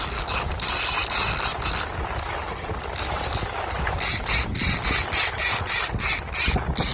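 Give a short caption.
Fishing reel ratcheting as a fish is fought on the line.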